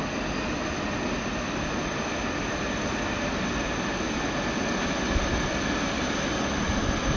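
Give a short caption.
E6+E5 series Shinkansen pulling in and slowing to a stop: rumbling running noise with a faint motor whine slowly falling in pitch as it decelerates.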